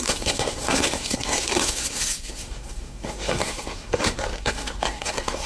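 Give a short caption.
A sealed trading-card box being torn open by hand and its wrapping crinkled.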